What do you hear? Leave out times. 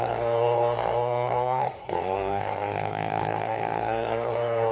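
Two-stroke chainsaw cutting through a sengon log. Its engine pitch sags and climbs as it works.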